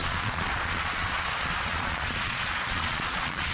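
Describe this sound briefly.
Skis sliding and scraping over snow, with wind rushing across the camera microphone as the skier goes downhill.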